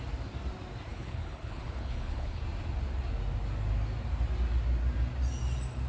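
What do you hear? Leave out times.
Steady low rumble of outdoor vehicle traffic.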